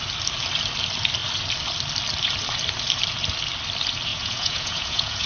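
Thick-cut-bacon-wrapped ribeye strips frying in hot oil in a cast-iron skillet: a steady sizzle with frequent small pops and crackles.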